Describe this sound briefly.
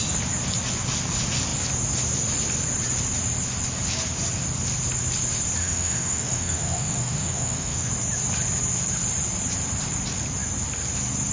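Steady high-pitched drone of an insect chorus, with scattered crackles and scratches of dry leaf litter as dogs dig and nose through it.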